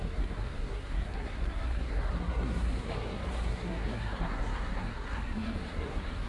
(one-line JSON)
{"title": "Sec., Dunhua S. Rd., Da’an Dist., Taipei City - Walking in the underpass", "date": "2015-07-28 17:18:00", "description": "Walking in the underpass", "latitude": "25.02", "longitude": "121.55", "altitude": "14", "timezone": "Asia/Taipei"}